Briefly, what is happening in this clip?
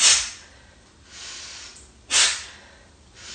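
A woman breathing hard through pursed lips.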